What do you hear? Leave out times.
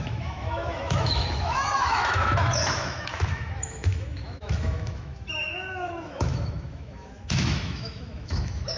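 Indoor volleyball rally sounds: sharp thuds of the ball being struck and bouncing on the hardwood gym floor at irregular moments, with players shouting and calling to each other, all echoing in the large hall.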